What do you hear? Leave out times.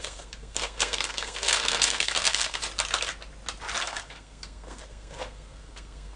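Plastic anti-static bags crinkling as circuit boards are slid into them, with scattered clicks and knocks from handling the boards.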